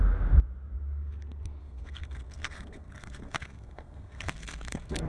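Handling noise on a small camera's microphone as it is moved about: a loud bump at the start, then scattered clicks and rustling, with a louder rustling swell near the end, over a low steady rumble.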